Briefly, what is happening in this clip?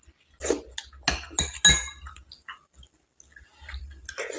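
A metal spoon scraping and clinking against a small glass bowl, several strikes ringing with a short glassy chime.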